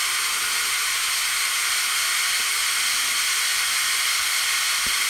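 Steady, unchanging whir with a hissy high end from the Mould King LTM 11200 crane's electric motors, running as the telescopic boom is driven out.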